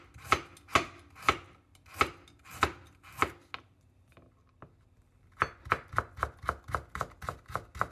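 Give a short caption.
Kitchen knife chopping a carrot into thin strips on a wooden cutting board.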